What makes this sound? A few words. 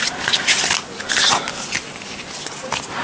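playing cards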